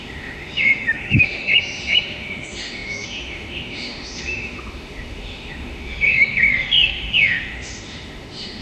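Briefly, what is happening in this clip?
Tropical rainforest ambience: birds chirping and calling in bursts of quick, rising notes, with quieter stretches between the bursts.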